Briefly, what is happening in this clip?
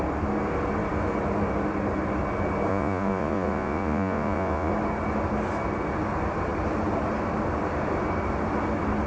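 Light-rail Stadtbahn car running through a tunnel, heard from inside the passenger compartment: a steady rolling rumble with a low motor hum.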